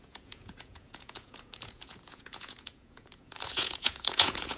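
Plastic wrapper of a Panini Prizm trading-card pack being handled and torn open: light scattered crinkles at first, then louder, denser crinkling and tearing for the last second and a half. A voice starts a steady hum right at the end.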